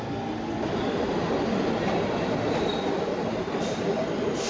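A subway train running through the station: a steady hum gives way about a second in to a louder rumble of wheels on rail, with a brief thin squeal in the middle and a short, loud hiss near the end.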